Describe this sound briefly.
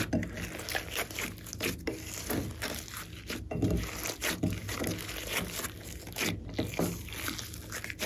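Glossy slime mixed with clay and glitter being squished and kneaded by hand in a glass dish.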